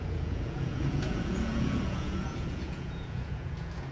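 Steady low rumble of vehicle or road traffic noise.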